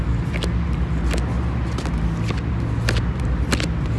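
A deck of tarot cards being shuffled by hand: soft, irregular clicks and flicks of the cards over a steady low hum.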